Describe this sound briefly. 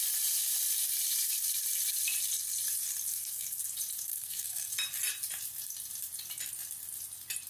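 Whole spices dropped into hot oil in a metal pot, sizzling loudly at once.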